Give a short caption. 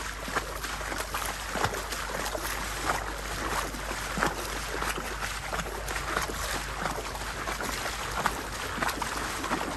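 Floodwater sloshing and splashing with each step as someone wades along a flooded street.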